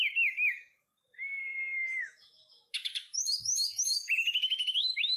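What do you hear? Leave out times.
A caged tledekan gunung singing vigorously: a near-continuous run of high, varied whistled phrases and rapid note series, with short pauses between them.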